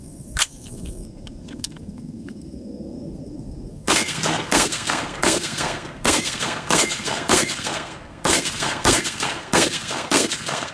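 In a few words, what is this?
rifle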